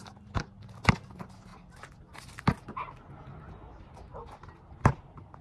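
Basketball bouncing on an outdoor asphalt court: five separate sharp thuds at uneven intervals, three of them close together at the start and the last about five seconds in.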